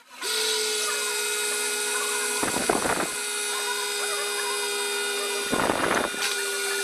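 Electric countertop blender motor running steadily, blending avocado and cream, starting about half a second in with a steady high whine. Two brief noisy bursts sound over it, about three seconds apart.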